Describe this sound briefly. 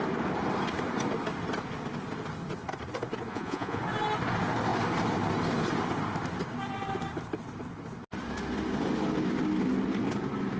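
Road traffic passing, vehicles swelling and fading one after another, with a car horn toot. Scattered clicks and knocks from a plastic jug being handled.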